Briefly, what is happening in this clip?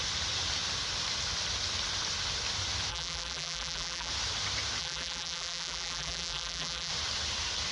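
Falling water splashing steadily into a pond, an even rushing hiss with a low rumble underneath.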